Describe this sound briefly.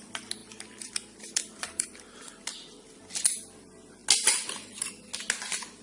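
Plastic handling noise from a small phone as its snap-on back cover is pried off and a SIM card is pulled out: a string of sharp clicks and scrapes.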